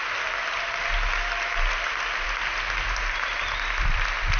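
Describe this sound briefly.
A brief hush.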